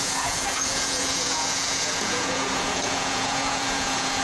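Hot-air welding machine (LIUDU TOP3400C) running as it welds tarpaulin: a steady hiss from its hot-air blower over a low, even motor hum, with a few clicks.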